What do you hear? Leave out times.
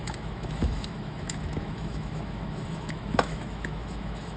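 Hands unlacing a leather shoe: shoelaces drawn through the eyelets and leather flexing, making scattered small clicks and rustles over a steady low hum.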